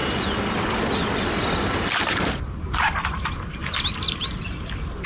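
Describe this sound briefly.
Outdoor ambience with small birds chirping now and then over a steady background hiss.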